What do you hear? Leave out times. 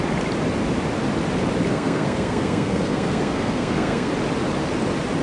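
Strong blizzard wind blowing steadily, a dense even rush without distinct gusts.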